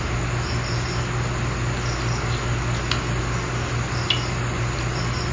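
Insect chirping in short high pulses, grouped two or three at a time and repeating about every second, over a steady low hum and hiss; two small clicks about two and a half and four seconds in.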